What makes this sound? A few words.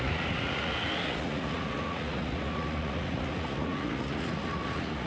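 backup alarm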